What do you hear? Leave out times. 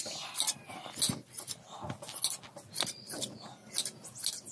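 Hand shears (large red-handled scissors) snipping through a sheep's fleece during hand shearing.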